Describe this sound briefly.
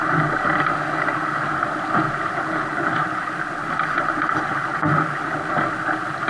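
Water rushing along the hull of a 470 racing dinghy sailing fast through chop, a steady wash with occasional sharper slaps of waves against the bow.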